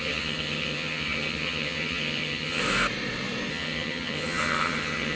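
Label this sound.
gas torch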